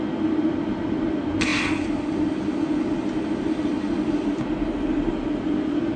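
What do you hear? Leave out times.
A steady mechanical hum, with three short hissing bursts.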